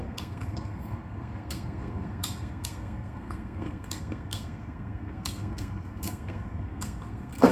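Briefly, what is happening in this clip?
A person eating with his hands: chewing and mouth clicks, with many short clicks and smacks over a steady low hum.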